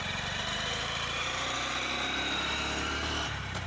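Motorcycle engine passing by: it grows louder as the bike approaches, peaks past the middle, and fades near the end as it rides away.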